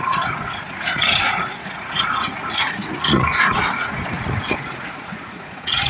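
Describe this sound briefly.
Sonalika DI 35 diesel tractor running as it is driven over rough ground, with irregular rattling and clanking from its body and fittings.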